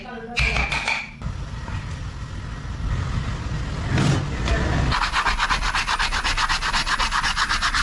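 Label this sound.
wood carving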